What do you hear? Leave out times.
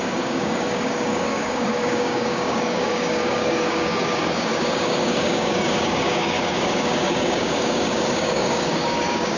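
Hoover TurboScrub carpet washer running steadily while it shampoos a rug: a continuous suction-motor whine and hiss.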